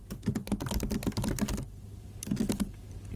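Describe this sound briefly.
Typing on a computer keyboard: runs of rapid key clicks in bursts, broken by short pauses.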